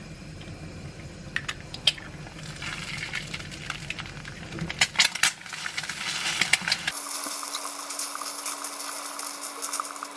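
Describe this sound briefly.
Frozen shrimp tipped from a bag, clinking one by one into a glass bowl over a steady low hum.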